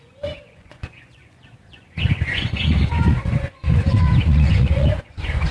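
Birds chirping lightly. About one and a half seconds in, a loud rush of low, rumbling noise starts, breaks off briefly and runs on for about three seconds.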